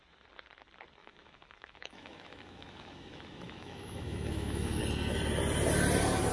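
A motor vehicle driving past close by on a wet road. Engine hum and tyre hiss build up over a few seconds and are loudest in the second half.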